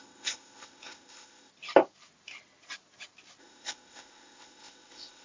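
Bristles of a paintbrush dry-brushing a metal file cabinet's drawer hardware: short, irregular scratchy strokes, with one louder knock about two seconds in.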